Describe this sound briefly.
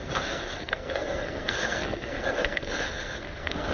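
Mountain bike riding along a dry dirt singletrack: steady tyre and trail noise over dirt and loose gravel.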